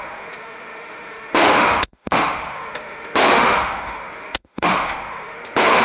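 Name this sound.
pistol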